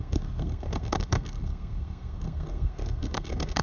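Keystrokes on a computer keyboard, typed in quick bursts with short pauses between them, over a low steady background rumble.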